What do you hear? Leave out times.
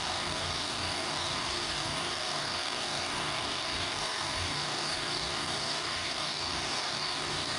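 TimberKing 2000 portable band sawmill running steadily under load, its engine and band blade sawing a slab off a large pecan log.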